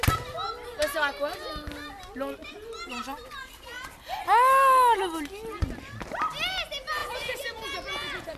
Children playing football in their school : l'école du Neufbois.